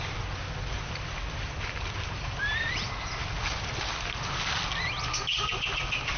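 A bird's thin whistled call sweeping sharply upward, given three times about two and a half seconds apart. Near the end comes a burst of dry crackling and clicking.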